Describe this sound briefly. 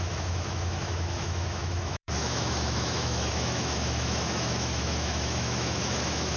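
A river taxi boat's engine running with a steady low drone, under a rush of wind and water noise.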